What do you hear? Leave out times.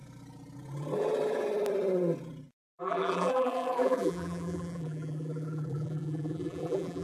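Elephant-like animal call, used as a mammoth's voice.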